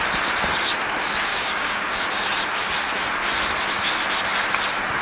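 Marker pen writing on a whiteboard: faint scratching in runs of quick short strokes, stopping near the end.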